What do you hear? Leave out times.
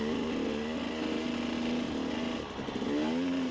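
KTM 300 two-stroke dirt bike engine revving up and down over and over.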